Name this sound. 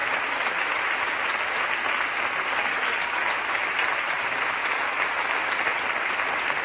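applause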